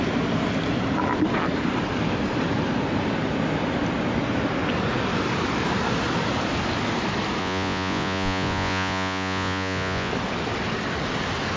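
Stream water running steadily, an even rushing sound, with a brief knock about one and a half seconds in.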